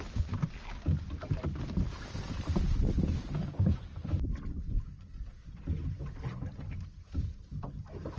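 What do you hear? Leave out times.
Small open fishing boat adrift: wind on the microphone and water against the hull.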